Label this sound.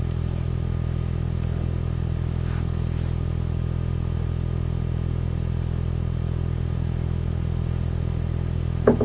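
hum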